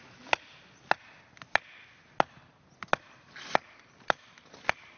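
Tent pegs being hammered into the ground: about ten sharp, evenly spaced knocks, a bit more than half a second apart, some followed by a quick second tap.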